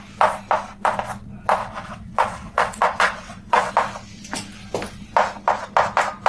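Chalk writing on a blackboard: an irregular run of sharp taps and short scratches, several each second, as letters are formed.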